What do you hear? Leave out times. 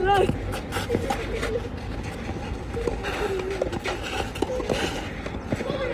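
Tennis rally on a clay court: sharp racket hits on the ball.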